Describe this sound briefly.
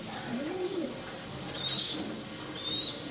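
Domestic pigeons cooing in a loft.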